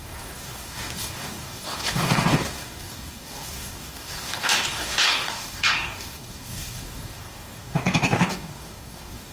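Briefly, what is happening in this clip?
Sheep bleating on and off, from newborn twin lambs and their ewe, with rustling and light knocks as a lamb is handled into a weighing sling.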